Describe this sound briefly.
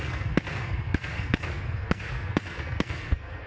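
Daytime fireworks display: aerial shells bursting in a rapid series of sharp bangs over dense crackling.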